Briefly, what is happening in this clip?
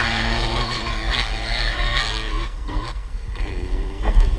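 Dirt bike engine revving hard on a motocross track, its pitch climbing with each burst of throttle and dropping at the shifts.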